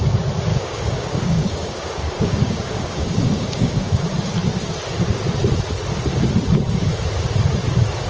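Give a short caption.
Wind buffeting the microphone outdoors.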